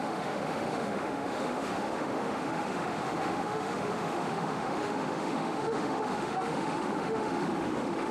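Steady rushing noise with a faint steady hum from the passenger ferry Oldenburg and a motor cruiser under way on the canal. It cuts off suddenly near the end.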